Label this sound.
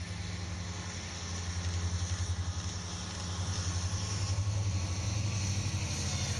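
train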